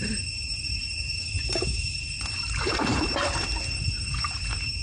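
Water splashing and dripping as a wet person climbs out of a river onto a muddy bank, with one louder splash about three seconds in.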